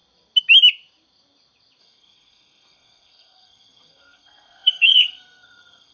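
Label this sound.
bulbul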